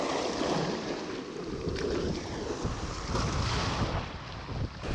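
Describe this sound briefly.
Wind buffeting the microphone in uneven gusts, over small waves washing and foaming across shoreline rocks.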